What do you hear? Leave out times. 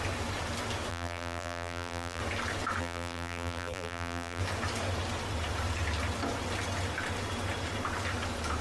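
Chicken pakoras deep-frying gently in oil over a low flame: a steady sizzle with crackling pops and a low hum underneath.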